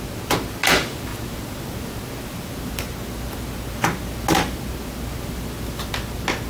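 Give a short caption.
Plastic snap clips of an HP Chromebook G4 Education Edition's keyboard bezel clicking loose one after another as a metal pry tool is worked around its edge: a couple of dozen sharp clicks at irregular intervals.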